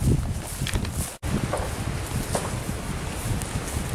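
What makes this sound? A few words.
wind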